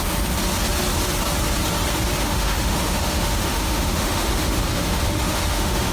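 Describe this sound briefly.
Waterfall rushing, swelling louder as the monorail passes close beside it and fading away afterwards, over the steady low rumble of the moving monorail car.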